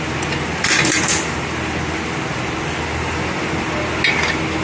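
Metal internal parts of a Nissan RE4R01A automatic transmission clinking against each other and the aluminium case as they are handled by hand: a quick cluster of clinks about a second in, one faint clink later, and louder ones near the end, over a steady low hum.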